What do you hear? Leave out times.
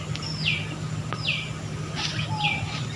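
A bird calling over and over, faint.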